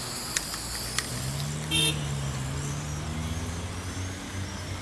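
Traffic rumble with a brief horn-like toot about two seconds in, and faint high chirps in the second half.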